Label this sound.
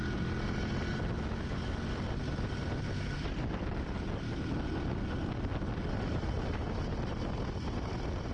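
motorcycle engine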